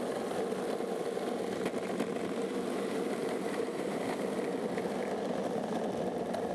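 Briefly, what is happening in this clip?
Longboard wheels rolling on asphalt at speed: a steady, unbroken roar, with wind buffeting the microphone.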